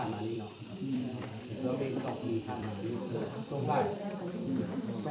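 A man speaking, over a steady high hiss.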